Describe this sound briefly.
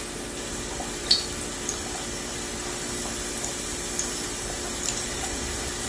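Flour-coated chicken pieces frying in hot vegetable oil in a deep cast iron skillet.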